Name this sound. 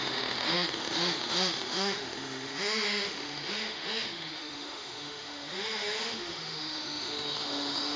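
nitro RC engine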